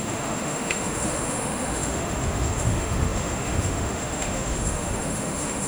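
Outdoor forest ambience with a thin, high-pitched, rapidly pulsing insect trill that stops near the end, over a soft background hiss with a few faint high clicks or chirps.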